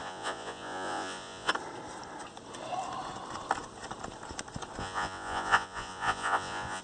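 Scattered light clicks and taps of a screwdriver working the captive screw of the memory cover on the underside of a Dell Latitude D630 laptop, as the cover is seated and screwed down. The clicks come irregularly, one about one and a half seconds in and a cluster near the end.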